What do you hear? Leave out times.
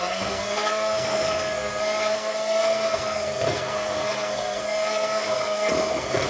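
Electric hand mixer beating chocolate chip cookie dough in a plastic bowl. It switches on and rises in pitch to a steady hum.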